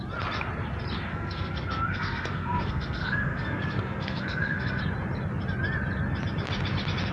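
Birds calling in open air: one bird repeats a short rising call about once a second, four times, over fainter chirping from other birds and a steady low background rumble.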